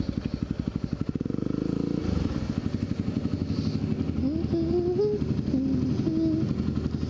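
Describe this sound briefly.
Yamaha WR250R's single-cylinder 250 cc four-stroke engine running at low speed, a steady thumping pulse as the bike rolls along.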